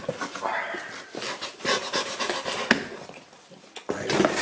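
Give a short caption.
Cardboard shipping box being opened by hand.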